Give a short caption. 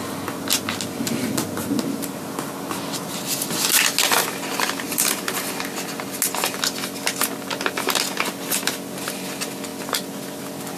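Origami paper rustling and crinkling as it is folded and creased by hand, with scattered sharper paper crackles.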